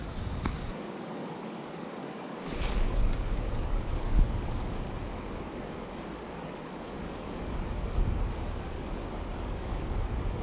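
Insects trilling in a continuous high-pitched chorus that holds steady throughout. Beneath it a low rumble on the microphone rises and falls, loudest around two and a half to four and a half seconds in.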